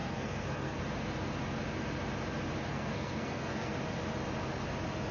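Steady drone of a ship's engine-room machinery: an even noise with several steady low hums under it, unchanging throughout.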